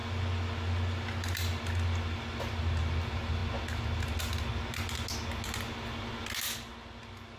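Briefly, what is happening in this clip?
Hard plastic clicks and knocks as the overhead display's black plastic housing pieces are handled and fitted together.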